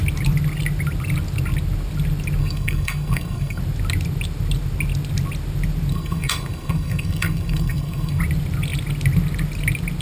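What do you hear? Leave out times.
Drops of water falling into a bowl of water: scattered splashes and plops over a steady low rumble that starts suddenly.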